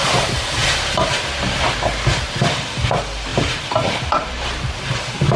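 A wooden spoon stirring sautéing vegetables (okra, green banana, carrot) in a Dutch pot, with irregular knocks and scrapes of the spoon against the pot over a steady sizzle of the oil.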